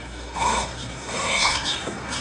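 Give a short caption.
Pavers being handled and turned over on a pallet: scraping and rubbing.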